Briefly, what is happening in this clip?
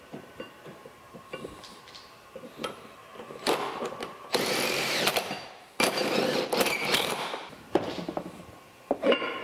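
Cordless power driver spinning a long threaded steel adjusting screw into the wedge block of a locomotive connecting-rod strap. Light metal clinks come first.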